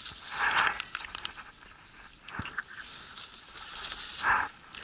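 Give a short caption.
Plastic bag crinkling and rustling in bursts as freshly caught fish are dropped into it, with a few light knocks in between.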